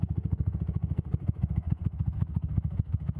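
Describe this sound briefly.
Dirt bike engine idling with a steady low pulse.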